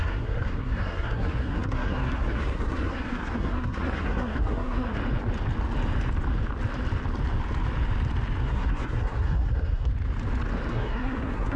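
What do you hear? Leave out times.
Steady wind noise buffeting the microphone, a continuous loud rush from a mountain bike being ridden fast downhill.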